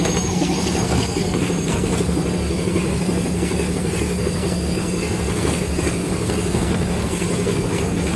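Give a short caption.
Unsilenced engines of a motor torpedo boat running flat out at high speed: a loud, steady drone with a constant low hum, over the rush of the wake and spray.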